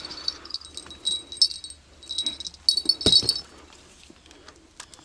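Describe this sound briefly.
Light metallic jingling that comes and goes.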